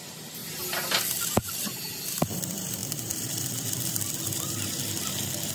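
Steady background noise and hum with two sharp knocks a little under a second apart, about one and a half seconds in.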